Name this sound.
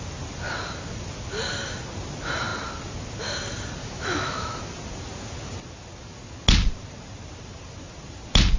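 paddle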